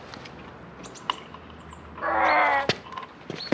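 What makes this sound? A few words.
grunt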